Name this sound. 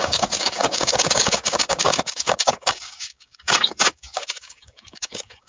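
ratchet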